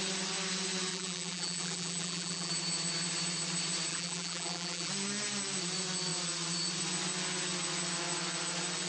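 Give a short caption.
Quadcopter motors and propellers humming steadily, the pitch wavering up and down as the craft manoeuvres.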